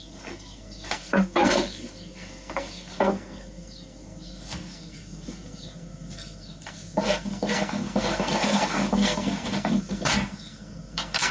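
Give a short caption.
Long thin wooden rolling pins knocking against low wooden boards as thin flatbread dough is rolled out, a scattered series of sharp knocks. Between them is a stretch of soft rustling.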